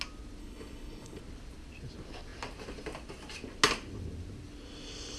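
Stainless steel shower drain channels being handled and swapped on a display stand: light clicks and taps of metal, one sharp knock a little over three and a half seconds in, then a short scraping hiss as a channel slides against the stand.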